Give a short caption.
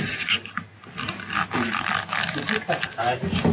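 People talking: speech only.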